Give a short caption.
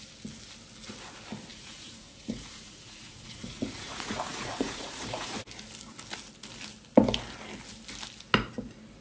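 Wooden spoon stirring flour into a runny kefir batter in a ceramic bowl: a steady wet scraping swish with small clicks.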